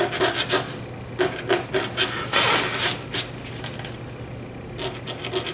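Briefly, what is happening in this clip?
Craft knife blade scratching quick, light strokes across the painted surface of cold-pressed watercolour paper, shallow enough not to cut through.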